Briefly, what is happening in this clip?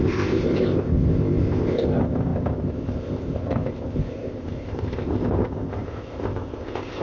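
Norfolk Southern intermodal freight train passing right alongside: a steady rumble and clatter of steel wheels on the rails as double-stack container cars and trailer cars roll by, with wind buffeting the microphone.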